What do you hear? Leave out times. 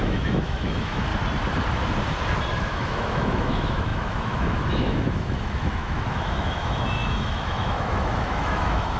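Steady road traffic noise from a busy city road.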